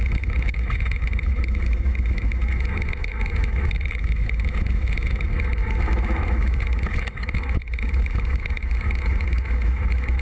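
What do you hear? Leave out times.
Loud, steady wind rumble on the microphone of a camera mounted on a mountain bike riding a rough dirt trail, mixed with the jolts and rattle of the bike over the ground.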